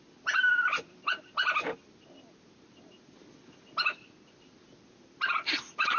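A dog barking and yelping in short high-pitched calls, in four clusters, heard at three times playback speed.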